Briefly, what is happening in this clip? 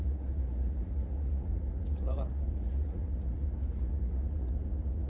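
Steady, deep drone of a ship's engine and machinery heard from the open deck while the vessel is underway.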